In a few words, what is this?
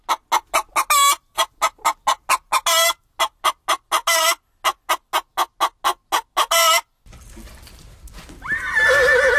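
chicken, horse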